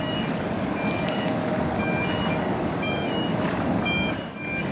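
Vehicle reversing alarms beeping repeatedly, short flat beeps at two alternating pitches, over a steady low rumble. The rumble dips briefly near the end.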